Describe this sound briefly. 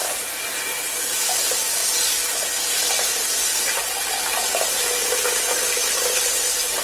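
Handheld bidet sprayer jetting a steady stream of water into a toilet bowl.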